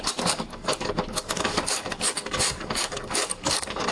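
Ratchet wrench with a 12 mm socket clicking as it is swung back and forth to tighten a nut on a bolt. The clicks come in quick runs, sparse at first and closer together later on.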